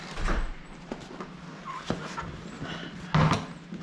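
Fat bicycle tire and wheel handled by hand while the tire is worked back onto its rim: rustling rubber and scattered small clicks, with one loud thump near the end as the wheel is turned over.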